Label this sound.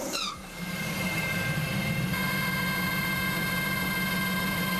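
truck engine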